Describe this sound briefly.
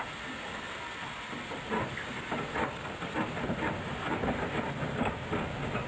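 Small steam tank locomotive running slowly toward the listener: a steady hiss of steam, broken by irregular knocks and clicks from the wheels and running gear on the track.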